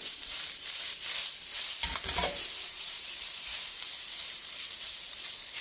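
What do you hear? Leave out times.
Fried rice sizzling in an iron wok, stirred and turned with a metal spatula: a steady frying hiss with frequent scrapes and taps of metal on the pan.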